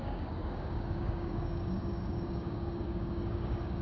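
Kone MonoSpace lift running, heard from the landing as a faint steady hum that starts about half a second in, over a low background rumble, while the called car travels to the floor.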